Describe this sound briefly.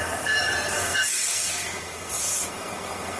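EMD SD70ACe diesel locomotive approaching slowly.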